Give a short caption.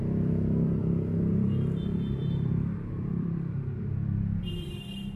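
Street traffic: a motor vehicle's engine running close by.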